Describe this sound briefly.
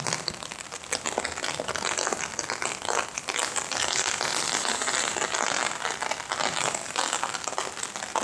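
Raindrops pattering on an umbrella, heard from underneath it as a dense, irregular crackle of taps.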